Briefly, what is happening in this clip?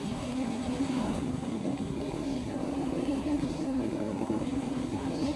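Custom F330 quadcopter's motors and propellers whining steadily, heard from the onboard camera, with several close pitches beating together.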